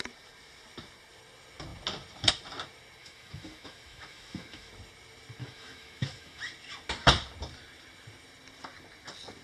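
Irregular footsteps and soft knocks of someone walking through a travel-trailer interior with a handheld camera, with a few sharper knocks, the loudest about two and a half and seven seconds in.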